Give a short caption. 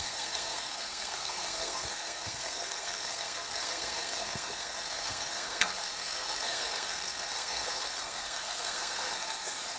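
Clockwork mechanism of a Schuco Flic 4520 wind-up traffic-policeman toy running, a steady whirr as the figure turns and moves its arms, with a few single clicks.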